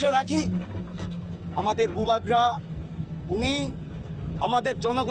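A man speaking loudly in bursts, with a steady low engine hum underneath.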